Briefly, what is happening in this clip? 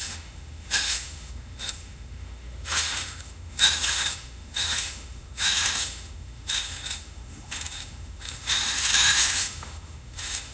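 A Nikon camera dragged in jerks across a hard floor by its strap, giving an irregular series of short scrapes, one with each tug, over a low steady hum.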